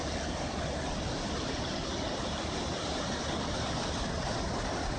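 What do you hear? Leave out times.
Ocean surf washing onto a sandy beach, a steady rush of waves, with wind rumbling on the microphone.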